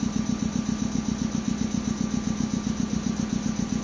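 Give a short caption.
Air compressor of a standing Choshi Electric Railway railcar running with a loud, rapid, steady throb.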